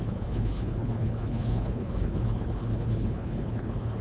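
Felt-tip marker writing on a whiteboard, a series of short scratchy strokes as an equation is written out, over a faint steady low hum.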